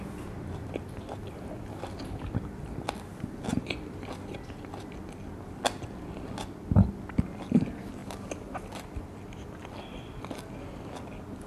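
Close-miked mouth chewing a bite of mutton kebab in white chicken gravy, with irregular wet clicks and smacks. A louder cluster of smacks comes between about five and a half and seven and a half seconds in.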